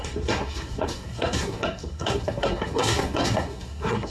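Irregular light clicks and taps, two or three a second, of hands working a small nut and bolt into the plastic steering column of a children's ride-on toy car.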